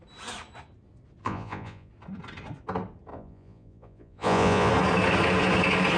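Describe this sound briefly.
Cordless drill boring through the truck's steel frame rail to enlarge a bolt hole.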